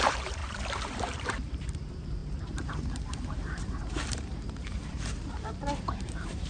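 Water splashing as bare feet wade through a shallow stream for about the first second and a half. Then it goes quieter, with scattered sharp snaps and a few brief voice-like sounds near the end.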